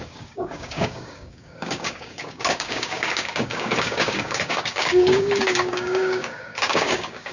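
Rustling and clicking of hands twisting and joining loose wires on a washing machine's wiring. About five seconds in there is a low steady tone lasting about a second.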